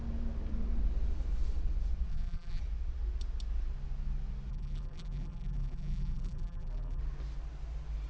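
A loud low rumble with a steady droning hum that swells in the middle and fades near the end, and a few brief sharp clicks.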